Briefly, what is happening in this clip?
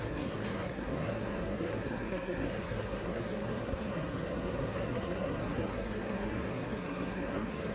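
Engine running steadily at a constant speed, with a fainter whine rising and falling at times above it.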